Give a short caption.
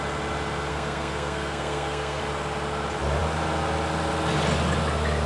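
Freight train led by GE diesel locomotives (an ET44AH and a CW44AC) approaching.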